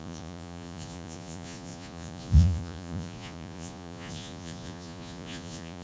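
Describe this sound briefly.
Small dog gnawing and chewing on a chew, with irregular clicks and crunches.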